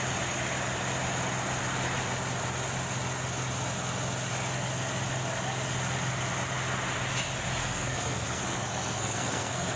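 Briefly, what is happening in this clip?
Small engine of a sugarcane juice press running steadily while cane stalks are fed through its rollers, a constant even hum.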